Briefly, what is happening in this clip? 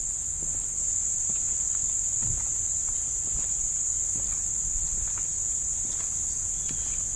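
Steady high-pitched chorus of field insects such as crickets, with faint scattered footsteps on a wooden plank bridge deck.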